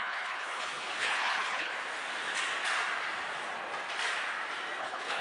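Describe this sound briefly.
Ice hockey play on the rink.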